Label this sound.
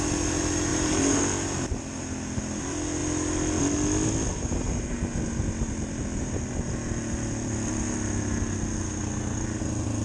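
motorcycle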